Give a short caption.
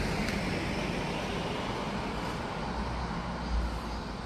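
Road traffic noise.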